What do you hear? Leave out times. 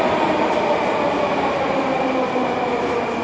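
Interior ambience of a stopped Ezh-3 Moscow Metro car at a station: a steady hum from the train under the bustle of passengers moving about.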